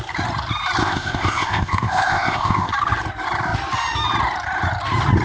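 A large flock of common cranes calling together, many overlapping bugling calls at once, with a low buffeting rumble underneath.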